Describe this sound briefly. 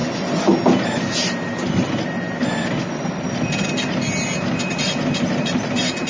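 Epson passbook printer, a dot-matrix impact printer, feeding in a passbook and printing.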